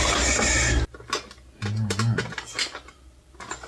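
Cardboard product boxes handled on a table: a brief rustling scrape at the start, then scattered light clicks and taps.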